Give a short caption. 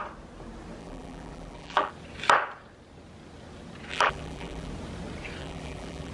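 A chef's knife slicing a zucchini into thick rounds, each cut ending in a sharp knock on the bamboo cutting board.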